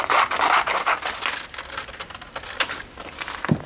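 Scissors cutting through a sheet of printer paper: a run of quick crisp snips and paper rustling, densest in the first second and a half and then thinning out to lighter rustles of the paper being handled.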